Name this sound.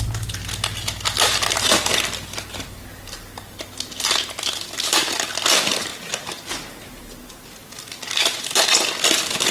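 card pack wrapper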